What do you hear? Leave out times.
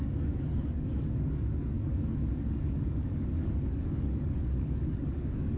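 Steady low rumble inside the cabin of a Boeing 787-9 airliner: engine and airflow noise, even and unbroken.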